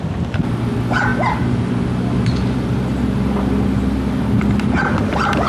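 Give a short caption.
Dog barking.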